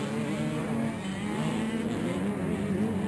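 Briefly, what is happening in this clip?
Several motocross dirt bike engines running at once on the track, their pitch rising and falling as the riders rev and change gear.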